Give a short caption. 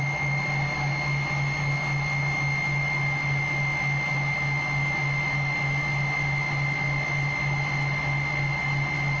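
Tupolev Tu-134's rear-mounted Soloviev D-30 turbofans heard from inside the cabin: a steady high whine over a low hum.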